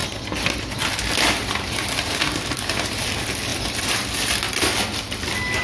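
Plastic packaging wrap crinkling and rustling as it is handled, with two short, louder rustles, about one and a half seconds in and again near five seconds.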